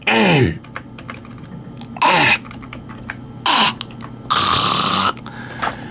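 A man coughing: three short coughs, each with a falling voiced edge, then a longer breathy cough or exhale about five seconds in. Faint light clicks sound between the coughs.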